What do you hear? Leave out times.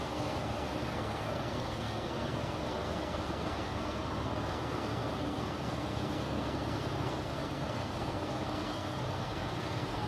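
Platina cotton gin running steadily, its electric motor and belt-driven rollers making a continuous mechanical drone as the machine gins cotton.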